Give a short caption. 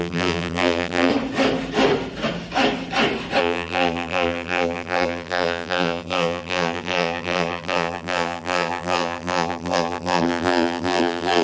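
Hand tools working soft wood: rhythmic rasping and cutting strokes.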